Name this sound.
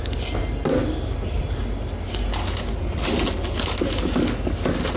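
plastic bag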